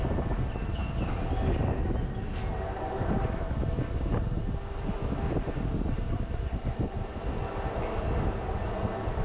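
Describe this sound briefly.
Suspended swinging gondola ride car running along its overhead track: a steady, loud rumble with rattling from the wheels on the rail and a faint steady whine.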